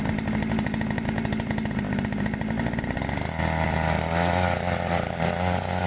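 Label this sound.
tiller engine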